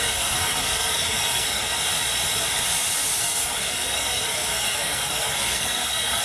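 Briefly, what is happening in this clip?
Steam locomotive 475, a 4-8-0, standing at the water tower while its tender is filled.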